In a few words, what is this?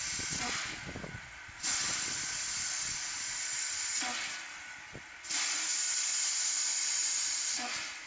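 steam locomotive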